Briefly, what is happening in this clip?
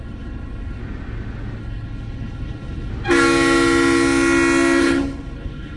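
Diesel freight locomotive's air horn sounding the grade-crossing signal: long, long, short, long, a chord of several tones. A steady low rumble lies beneath.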